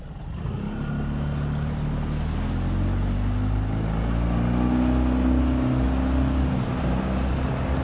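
Inflatable dinghy's outboard motor throttling up about half a second in, its pitch climbing as the boat gets under way, then running steadily at speed over a hiss of wind and water.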